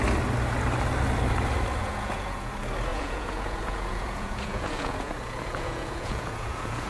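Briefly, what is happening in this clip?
Jeep Grand Cherokee engine working through deep mud, its revs rising and falling as it pushes along the ruts.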